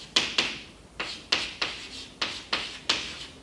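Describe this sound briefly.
Chalk writing on a classroom chalkboard.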